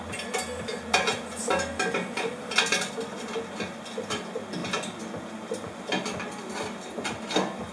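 Metal exhaust pipe bends clinking and knocking against each other as they are pushed together and trial-fitted by hand: irregular sharp metallic clicks, some in quick clusters.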